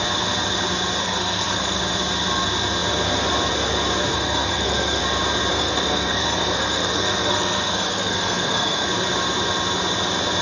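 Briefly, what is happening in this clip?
Harrison M400 lathe running steadily under power, spinning a large four-jaw chuck that holds a steel mounting plate.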